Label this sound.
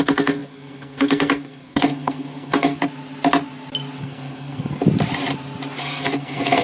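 chisel and router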